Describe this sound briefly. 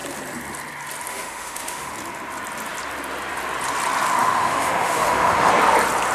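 Water from an open garden hose pouring onto a freshly waxed car bonnet and running off the paint in sheets.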